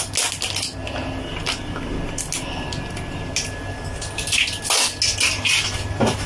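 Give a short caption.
A new plastic spice container being opened by hand.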